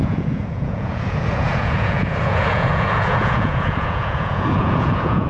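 Distant jet airliner landing on the runway: a steady engine hiss that grows louder about one and a half seconds in, over a low rumble.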